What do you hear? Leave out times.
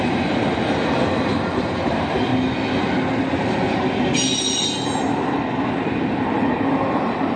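Intermodal freight train cars rolling past on the rails with a steady rumble of steel wheels.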